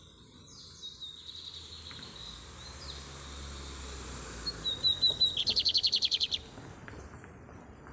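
Male lined seedeater (bigodinho) singing: thin high notes at first, then a few sharp notes about four and a half seconds in that run into a fast metallic trill of about a dozen notes in under a second, the loudest part.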